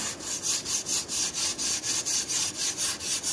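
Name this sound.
scrubbing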